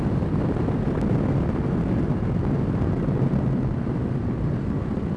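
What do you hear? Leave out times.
Ducati Multistrada 1200 V-twin being ridden at highway speed in the rain, heard from inside the helmet: loud wind and wet-road noise over the engine.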